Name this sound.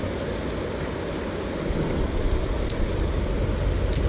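ambient rumble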